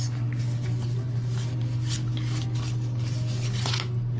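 Paper sticker sheets being handled and leafed through, with soft rustles and a few light clicks and taps, the sharpest near the end. A steady low hum runs underneath.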